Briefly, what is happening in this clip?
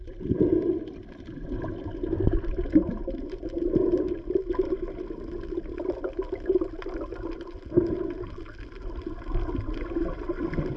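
Muffled water sloshing and gurgling, heard from a camera held underwater while snorkelers swim.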